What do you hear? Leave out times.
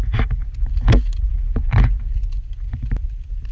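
Horse stepping down a snowy trail: a few sharp crunching hoof-steps.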